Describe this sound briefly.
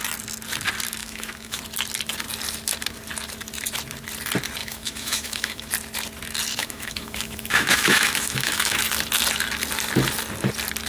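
Hands kneading clear putty through a tub of small foam beads: a continuous crinkling, crackling rustle of the beads shifting against each other and the putty, with several louder swishes as handfuls are scooped and pressed.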